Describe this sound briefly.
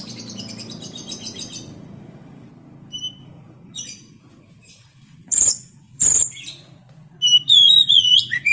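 Caged Oriental magpie-robin singing actively in sharp, varied whistled phrases with fast trills, broken by short pauses.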